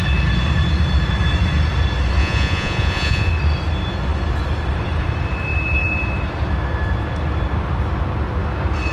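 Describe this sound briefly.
Freight train of tank cars rolling slowly around a curve: a steady low rumble of wheels on rail with high steady wheel squeal from the curve.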